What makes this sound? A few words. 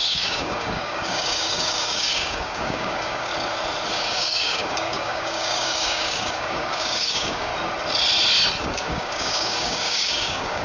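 wood lathe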